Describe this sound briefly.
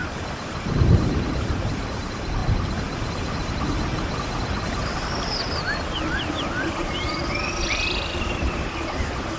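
Small songbirds chirping and trilling in several bursts over a steady rushing background noise.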